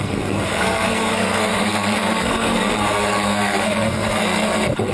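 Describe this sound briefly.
Motors and propellers of a camera-carrying model aircraft in flight, a loud steady buzz of several pitches over a rushing hiss.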